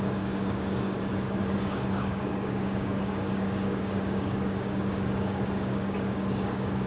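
Colouring pencil scratching on paper in short shading strokes, faint, over a steady low hum.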